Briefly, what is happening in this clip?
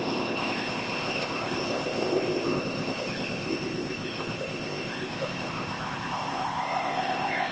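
Steady outdoor background drone with a constant high-pitched whine, and faint voices murmuring in the background.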